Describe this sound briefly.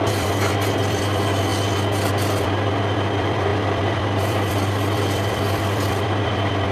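Wood lathe running with a steady low motor hum while a hand-held chisel cuts the spinning wooden spindle, the edge scraping and shaving the wood in irregular passes.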